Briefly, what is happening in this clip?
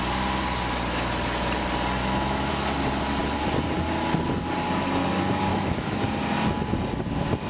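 Ski-Doo snowmobile engine accelerating.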